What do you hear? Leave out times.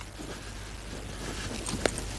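Wooden spear shafts clacking against each other as two fighters spar.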